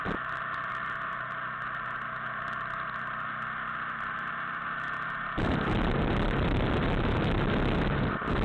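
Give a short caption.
Motorcycle riding along at speed, heard from the rider's own bike: steady engine noise mixed with heavy wind rush on the microphone.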